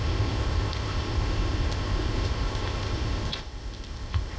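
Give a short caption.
Spoon and fork clinking and scraping against ceramic plates.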